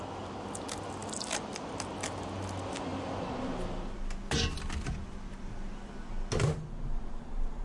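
Plastic packaging of a frozen meal tray crinkling and clicking as it is handled, then two knocks about two seconds apart, the second the loudest, as the tray is put into a microwave oven and its door shut.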